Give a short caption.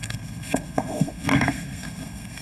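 Hands handling small fishing-tackle tools.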